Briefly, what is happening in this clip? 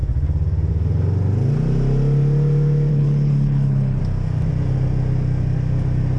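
Polaris RZR High Lifter side-by-side engine running under throttle while driving through snow.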